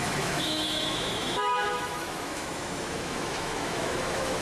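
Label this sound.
car horn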